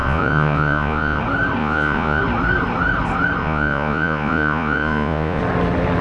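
Police car siren in a fast yelp, about three rising-and-falling sweeps a second, cutting off about four and a half seconds in, over a steady low hum.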